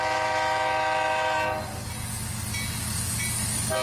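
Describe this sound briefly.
Freight train led by a BNSF GE C44-9W diesel locomotive, its air horn sounding long, long, short, long (the standard grade-crossing warning) over the rumble of the diesel engine.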